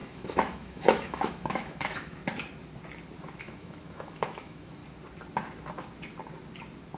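A man chewing and eating udon noodles close to the microphone, with short wet mouth smacks and clicks. They come thick and fast in the first few seconds, then more sparsely.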